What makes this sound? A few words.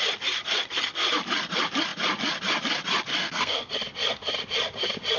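bucksaw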